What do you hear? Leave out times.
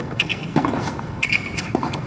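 Tennis rally on a hard court.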